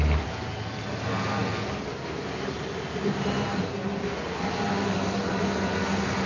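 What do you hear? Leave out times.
Industrial sewing machines running in short bursts: a low hum that starts and stops abruptly.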